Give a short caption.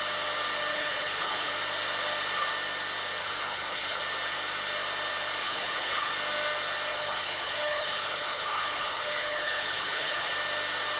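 CNC router spindle running steadily, its bit cutting into a block of wood turned on the rotary axis. A constant whine with a few fixed tones rides over the cutting noise.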